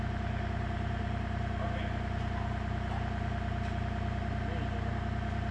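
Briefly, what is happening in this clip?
Compact excavator's diesel engine idling steadily while it holds a load on its chains, with a steady high whine over the engine.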